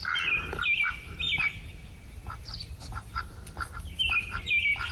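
Outdoor birdsong: a songbird repeating clear, downslurred whistles in two runs of about three notes, one early and one near the end, with softer shorter bird calls underneath.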